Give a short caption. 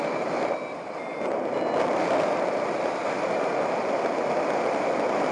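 Airflow rushing over the microphone in paraglider flight, dipping briefly a few times. Over it, a variometer's short repeating beeps come in runs that step up in pitch, the vario's signal of climbing in lift.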